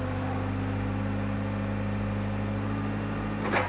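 Nissan 2-ton forklift's engine running at raised speed while its hydraulic lift raises the mast and forks, a steady engine hum. A single sharp knock near the end, as the lift stops.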